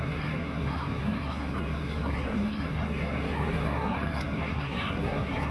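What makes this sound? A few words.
engine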